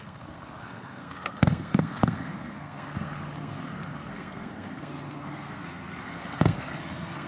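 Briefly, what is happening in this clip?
Aerial firework shells bursting in sharp booms.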